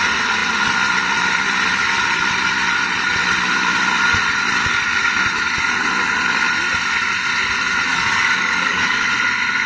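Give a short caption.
Corded Makita circular saw running steadily under load, its blade cutting lengthwise along a wooden plank.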